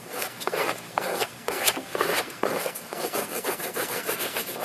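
Quick rubbing strokes of paint being scrubbed across a painted canvas on an easel, two or three strokes a second in an uneven rhythm.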